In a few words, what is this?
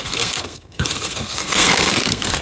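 tissue paper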